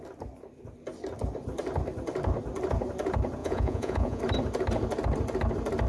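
Domestic sewing machine stitching a seam at a steady pace, its needle strokes making an even, rapid clatter that starts about a second in.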